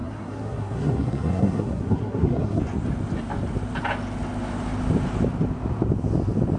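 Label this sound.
excavator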